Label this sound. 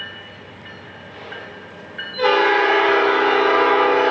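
train horn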